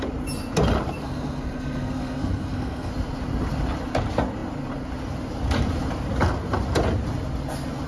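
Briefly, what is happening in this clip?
Mack LR garbage truck's engine running steadily.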